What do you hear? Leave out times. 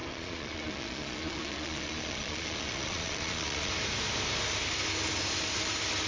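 Norfolk Southern GE Dash 9-40CW diesel freight locomotives passing close, the engine rumble building as they come by, with wheels clattering on the rails.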